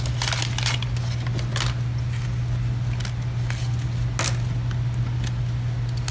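1986 Topps cardboard baseball cards being handled and shuffled: light rustling and scattered small clicks, over a steady low hum.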